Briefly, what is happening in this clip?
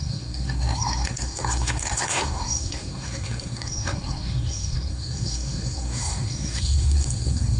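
Soft handling clicks and rustles as a banana-trunk sheath parcel is wired shut and laid on the coals, over a steady high chirping in the background.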